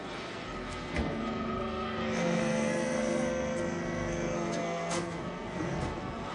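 TCM hydraulic metal-chip briquetting press running, its ram pressing swarf in the hopper into a briquette. From about two seconds in, a louder, steady hum of several tones sounds as the press works under load, cut off by a sharp click about five seconds in.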